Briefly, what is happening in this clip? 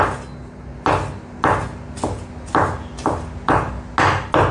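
Broad-bladed cleaver chopping peeled garlic cloves on a wooden chopping board.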